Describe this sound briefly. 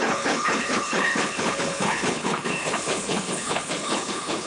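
Sierra Railway No. 28, a Baldwin 2-8-0 steam locomotive, sounds one long whistle blast.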